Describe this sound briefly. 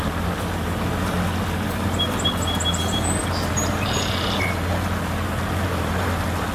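Boat motor running steadily as the boat moves forward, a low even hum with no change in speed.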